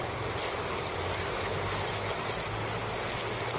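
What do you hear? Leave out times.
Fountain water jets shooting up and splashing down into a shallow pool: a steady loud rush of falling water.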